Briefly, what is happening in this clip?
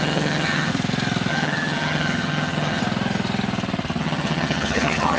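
The small engine of a SKYGO cargo motor tricycle running as it drives along.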